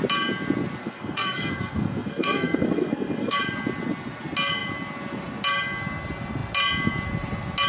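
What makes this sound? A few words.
crossing bell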